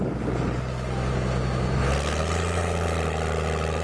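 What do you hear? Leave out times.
Case IH 1455 XL's six-cylinder diesel running hard through its straight stainless exhaust stack while pulling a deep-set subsoiler.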